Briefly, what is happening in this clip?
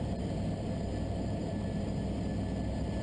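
Aeroprakt A22LS ultralight's Rotax 912 four-cylinder engine and propeller running at a steady, unchanging power, heard loud from inside the cockpit.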